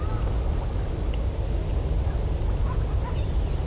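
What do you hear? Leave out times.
Seabirds giving a handful of short, scattered high calls over a steady low rumble of wind on the microphone.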